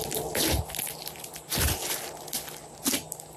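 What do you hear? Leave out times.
Hands squeezing and kneading a large glossy slime: a string of sharp sticky pops and clicks as trapped air is pressed out.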